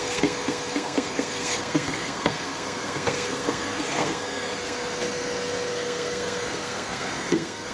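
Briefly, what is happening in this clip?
Vacuum cleaner running with a steady humming whine over its hiss, sucking ash and dirt out of a fire-damaged car's inner wing and engine bay; small bits click and rattle as they are drawn up the nozzle.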